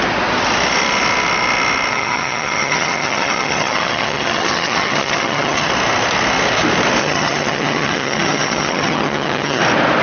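Compact tracked demolition machine running steadily while its crusher attachment works on a concrete column. A high whine sits over the machine noise for the first few seconds, then fades.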